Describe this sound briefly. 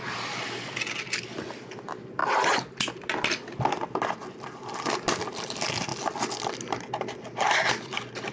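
Packaging being handled: rustling, crinkling and scraping.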